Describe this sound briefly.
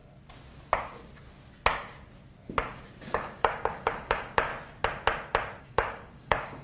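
Chalk writing on a blackboard.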